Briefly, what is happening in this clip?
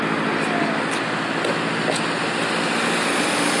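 Road traffic going through an intersection: cars and a motorcycle passing.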